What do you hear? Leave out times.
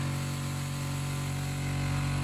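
MIC-VP420 vertical powder packing machine running: a steady, loud motor hum from the machine as it stirs powder in its hopper.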